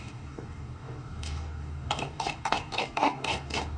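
Steel spoon scraping and tapping inside a wooden mortar, scooping out crushed green chili paste. There are a few light taps at first, then a quick run of scrapes and knocks about halfway through, over a low steady hum.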